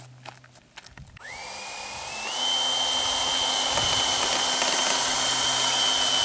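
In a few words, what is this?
ducted fan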